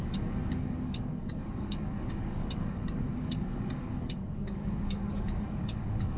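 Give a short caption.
Semi truck's diesel engine and cab noise at low speed, the engine note rising and falling with the throttle.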